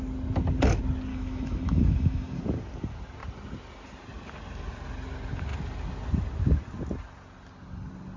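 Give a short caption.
Ford Fiesta engine idling steadily, heard from inside the car, with handling knocks and rustles.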